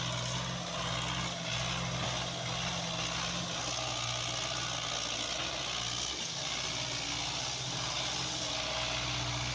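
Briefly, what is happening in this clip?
Belarus MTZ-50 tractor's four-cylinder diesel engine running under load as it pulls a trolley loaded with mud, a steady note whose pitch shifts a little now and then.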